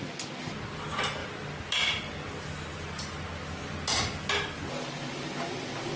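Metal-on-metal clinks and clanks of a socket wrench and extension working bolts on a Honda GX120 engine being taken apart. There are a few scattered clicks and two sharp, louder clanks about one and a half and three and a half seconds in.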